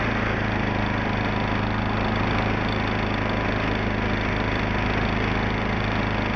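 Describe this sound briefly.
Gasoline snowblower engine running steadily under load as it throws snow out of its chute.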